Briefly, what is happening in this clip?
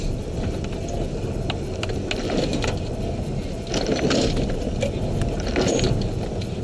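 Vehicle driving on a gravel road, heard from inside the cabin: steady tyre and road noise with rattling and scattered knocks as it rolls over stones and ruts.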